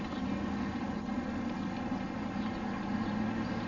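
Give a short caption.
Outdoor street ambience: a steady low hum with faint, short high-pitched calls scattered through it.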